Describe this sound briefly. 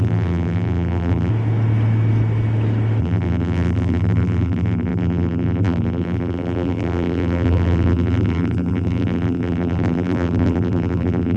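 Amphibious Combat Vehicle's engine running with a steady low hum as it swims through the surf, with water rushing around the hull.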